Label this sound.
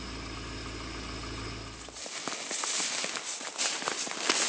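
SUV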